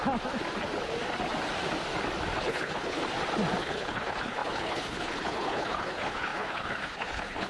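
Mountain bike tyres rolling and splashing through muddy water on a flooded dirt road: a steady rushing noise.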